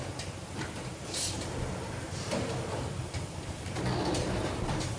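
Factory machine running steadily with a low rumble, with a short sharp hiss of released air about one and a half seconds in and a few light clicks.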